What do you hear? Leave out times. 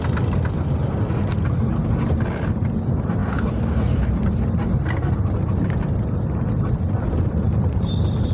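Intercity bus under way, its engine and road noise a steady low drone heard from inside the cabin.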